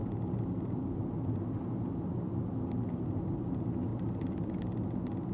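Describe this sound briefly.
Steady low road and tyre rumble inside the cabin of a moving Nissan Note e-POWER.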